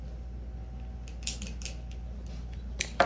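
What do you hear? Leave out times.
Light clicks of plastic measuring spoons being handled.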